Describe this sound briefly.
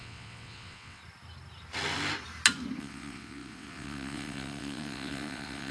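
Propane burner under a homemade copper monotube steam boiler lighting.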